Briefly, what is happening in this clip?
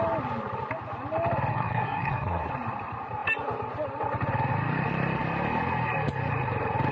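Motorcycle engine running close by, its pitch rising and falling as the throttle is worked.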